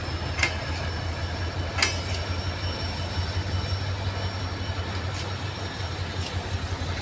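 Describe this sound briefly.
Bangladesh Railway intercity passenger train rolling past.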